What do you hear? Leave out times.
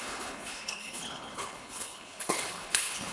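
Badminton rally: rackets striking the shuttlecock in several sharp, irregular hits, with short squeaks of shoes on the court floor between them.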